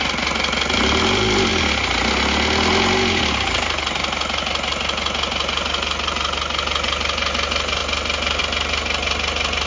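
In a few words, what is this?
diesel engine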